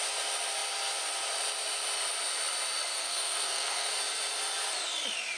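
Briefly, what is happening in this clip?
Corded electric chainsaw running with a steady whine as its chain cuts through a roast turkey.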